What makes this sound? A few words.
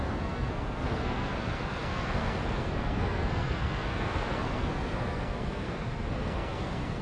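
ocean waves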